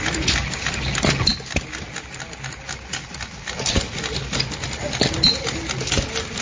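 Small model gas engine running: quick, uneven clicking and ticking, with a couple of sharper snaps about two seconds and five and a half seconds in.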